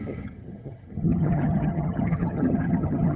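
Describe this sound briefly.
Scuba diver breathing through a regulator underwater.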